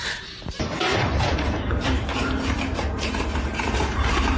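Plastic dry-food bag rustling and scraping as a cat drags it across carpet in its mouth, after a sharp knock about a second in.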